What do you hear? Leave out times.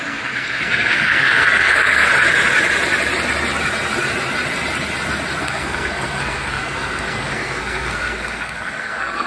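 N-scale model trains running on the layout's track.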